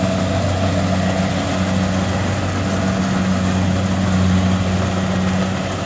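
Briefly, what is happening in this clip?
Kubota DC70 Plus rice combine harvester's diesel engine running steadily as it harvests.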